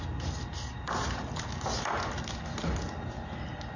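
Pages of a hardcover picture book being turned by hand: a few faint paper rustles and light taps, about one, two and three seconds in.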